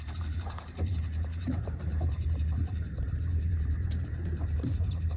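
Boat's engine idling with a steady low hum, with scattered light knocks and clicks on top.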